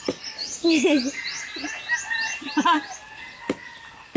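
A few sharp knocks spaced a second or more apart, with a bird calling a rapid series of high falling notes in the first three seconds.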